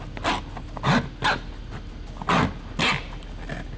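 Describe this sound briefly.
A pointed knife blade levered and pushed through the rim of a soup can lid, cutting the can open in about nine short, irregular strokes.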